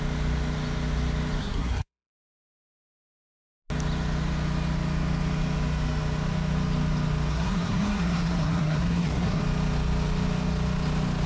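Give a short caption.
Diesel locomotive engine running in a steady low drone with a regular throb as the passenger train moves slowly past.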